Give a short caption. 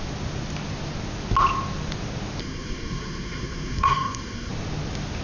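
Water droplets dripping at a steady rhythm.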